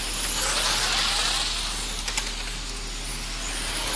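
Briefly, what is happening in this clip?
1/10-scale electric radio-controlled race cars lapping the circuit: a high-pitched motor whine that rises and falls as they accelerate and brake.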